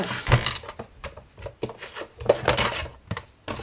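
Clear plastic cutting plates and an embossing folder being handled and laid on the platform of a Big Shot die-cutting machine: a run of light plastic clicks and knocks, with a heavier thump about half a second in.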